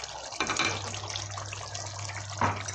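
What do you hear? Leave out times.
Chicken pieces simmering in yogurt-masala liquid in a cooking pot: steady bubbling and light sizzling.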